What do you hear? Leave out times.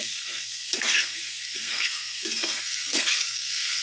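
Pork belly and tofu sizzling in a stainless steel pan.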